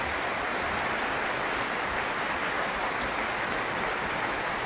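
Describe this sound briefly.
Concert-hall audience applauding steadily, a dense and even clapping.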